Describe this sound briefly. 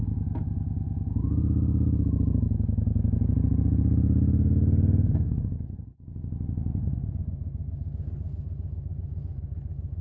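Victory Hammer motorcycle's V-twin engine running on the road, its pitch climbing steadily as the bike accelerates.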